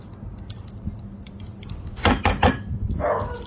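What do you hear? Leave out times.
Tongs tossing buttered tagliatelle and oyster mushrooms in a nonstick frying pan: soft squelching of the pasta with small clicks.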